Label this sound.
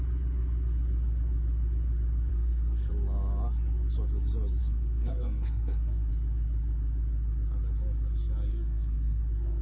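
car engine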